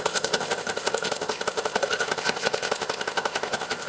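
Bing vertical toy steam engine running fast with its boiler-feed water pump in gear, a rapid, even mechanical beat. The added load of the pump is the sign that it is putting water into the boiler.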